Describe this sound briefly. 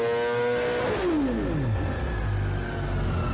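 BMW S1000RR inline-four engine on a chassis dyno in fifth gear, revving up under full load on a baseline pull.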